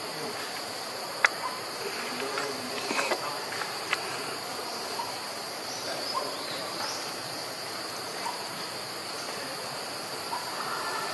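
Steady high-pitched drone of insects chirring in the background, with a few sharp clicks, the loudest about one and a half seconds in, and some faint short chirps.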